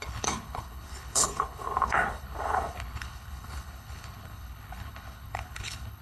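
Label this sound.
metal parts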